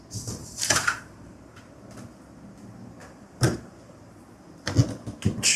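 Handling sounds as a part is fitted onto a drum vacuum cleaner: a short scraping rustle about a second in, then scattered knocks and clicks, and another scrape near the end. The vacuum motor is not running.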